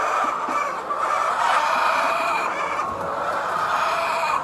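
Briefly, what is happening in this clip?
A flock of white layer hens clucking, many calls overlapping without a break.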